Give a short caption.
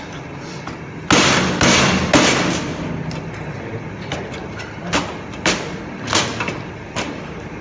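Meat cleaver chopping through a whole raw chicken's backbone onto a plastic cutting board as the bird is split open.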